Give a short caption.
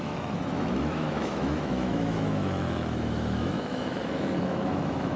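Small two-stroke engines of several classic motor scooters running along together, heard from on board one of them.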